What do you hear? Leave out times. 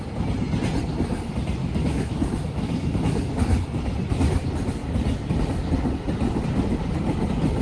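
Freight train's container wagons rolling past at speed, their wheels clattering in a steady rapid clickety-clack over the rail joints and turnouts.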